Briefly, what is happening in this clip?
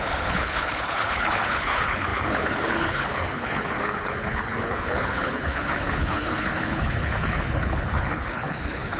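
Diesel engine of a 2016 Peterbilt 579 day-cab tractor driving on dirt.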